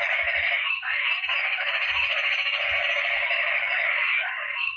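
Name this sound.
frog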